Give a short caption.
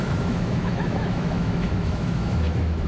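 Boat's idling outboard engine, a loud, steady low rumble.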